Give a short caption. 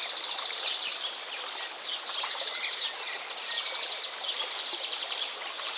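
Outdoor bird ambience: birds chirping and trilling continuously over a steady hiss like flowing water.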